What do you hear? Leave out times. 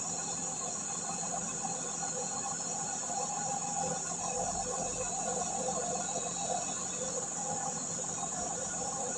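Forest insects droning steadily in a high-pitched band, with a faint low hum beneath.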